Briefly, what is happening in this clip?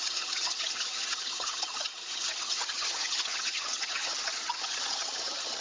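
Kitchen tap running onto stainless steel juicer parts held under it in a sink, the water splashing off the metal, with frequent clinks and knocks of the steel parts being turned and handled.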